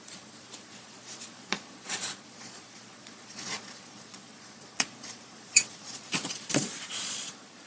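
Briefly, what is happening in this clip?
Small pointed scissors snipping paper in short, irregular cuts, with paper rustling as the sheet is turned.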